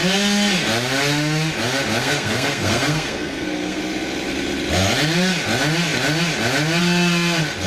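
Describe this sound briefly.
A row of about ten sharp knocks.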